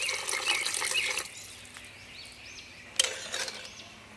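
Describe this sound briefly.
Small birds chirping repeatedly.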